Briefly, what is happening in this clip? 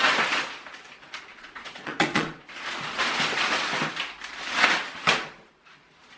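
Clear plastic wrapping and polystyrene packing being pulled off a washing machine: continuous rustling and crinkling with scrapes and light knocks.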